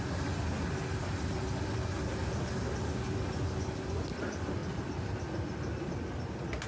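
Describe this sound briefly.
Escalator running: a steady mechanical hum and rumble of the moving steps.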